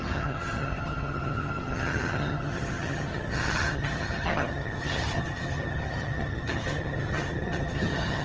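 Dark ambient drone: a steady low rumble with a sustained high tone that steps up in pitch about three and a half seconds in, and a few soft knocks.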